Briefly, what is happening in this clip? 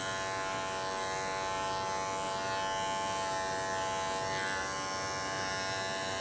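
Electric dog grooming clippers running with a steady, even hum.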